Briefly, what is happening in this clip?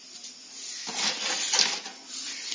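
Bare hands sweeping and scooping loose mustard seeds across a concrete floor.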